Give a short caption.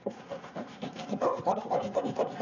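Fingertips rubbing a sheet of paper against cotton-linen canvas in quick, even back-and-forth strokes, pressing a toner print onto the fabric.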